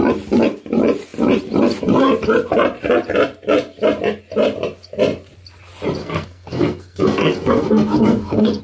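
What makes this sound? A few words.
pig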